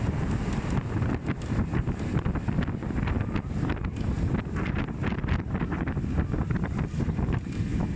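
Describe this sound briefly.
Strong wind buffeting the microphone aboard a fast-moving boat, a steady low rumble with rushing water, broken by constant crackling where jacket fabric flaps against the mic.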